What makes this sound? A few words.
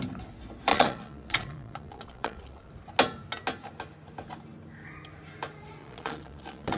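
electric ratchet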